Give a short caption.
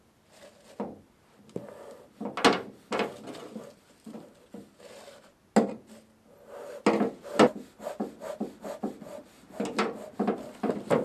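Bee smoker being lit and packed: newspaper and dry grass rustling as they are pushed into the tin fuel canister, with irregular knocks and scrapes against the metal and the bellows.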